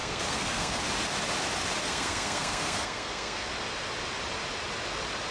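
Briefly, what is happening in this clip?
Dettifoss waterfall: a dense, steady rush of heavily falling water.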